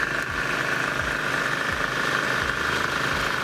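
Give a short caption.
An engine running steadily, with a regular low throb.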